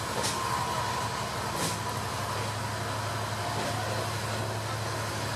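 Diesel railcar running along the line, heard from inside: a steady engine hum that grows a little stronger about two seconds in, with a couple of short sharp clicks.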